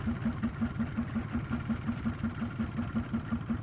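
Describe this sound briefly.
Two-wheel walking tractor's single-cylinder diesel engine running as it pulls a loaded trailer.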